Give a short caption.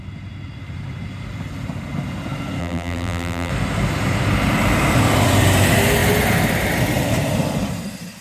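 DB Class 628 diesel multiple unit passing close by.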